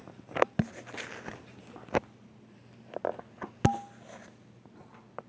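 Handling noise from a phone being moved about: several short, sharp knocks and rustles scattered over a faint steady hum.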